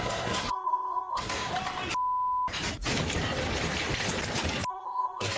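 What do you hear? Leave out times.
Loud rattling and clattering as a house shakes in an earthquake and things fall from the walls, picked up by an indoor Ring security camera's microphone.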